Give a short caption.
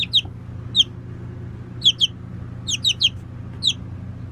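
A month-old Dark Cornish chick peeping: short, high calls that fall in pitch, given in quick runs with brief pauses between them. A steady low hum runs underneath.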